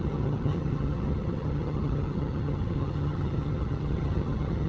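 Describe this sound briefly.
Steady rumble and rolling noise of a train running on rails, heard from on board while a container freight train runs close alongside.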